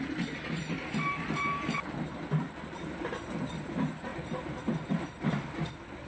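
Loud, distorted, bass-heavy din of a street procession, blaring from horn loudspeakers on a truck close by. A thin steady tone sounds briefly about one and a half seconds in.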